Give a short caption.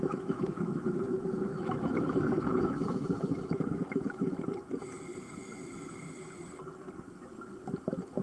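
Scuba diver breathing through a regulator underwater.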